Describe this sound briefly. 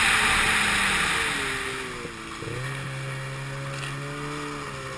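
Snowmobile engine running hard under throttle with rushing wind and track noise.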